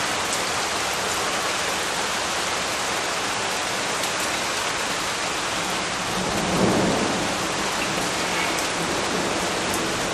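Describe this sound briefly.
Steady rain falling.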